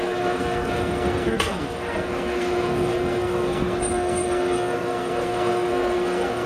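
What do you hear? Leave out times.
Lifeboat davit winch running with a steady mechanical hum of several held tones over a noisy background, as the lifeboat is hoisted.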